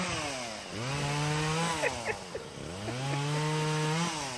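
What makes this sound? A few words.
engine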